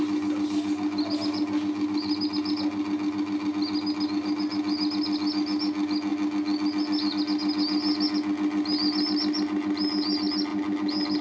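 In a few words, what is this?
chick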